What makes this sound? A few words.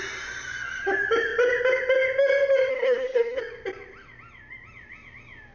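laughter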